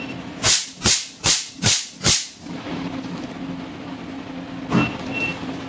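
Picosecond laser handpiece firing five pulses into a black test card, each one a sharp snap as the pulse blasts a spot off the card's surface, at about two shots a second.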